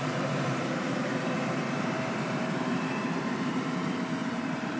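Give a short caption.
John Deere combine harvester running in the field, its engine and machinery a steady drone with several held tones.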